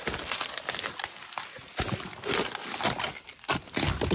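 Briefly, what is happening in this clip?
Rustling and crackling of dry leaves and plant stems, with irregular sharp snaps.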